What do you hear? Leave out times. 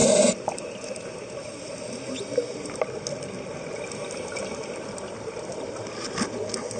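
A scuba diver breathing through a regulator underwater.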